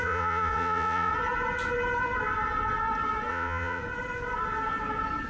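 Emergency vehicle siren sounding in a steady, high-pitched tone over street noise, growing fainter toward the end.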